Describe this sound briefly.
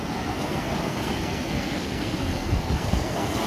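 Small waves breaking and washing up a sandy beach, with a steady wash of surf in between.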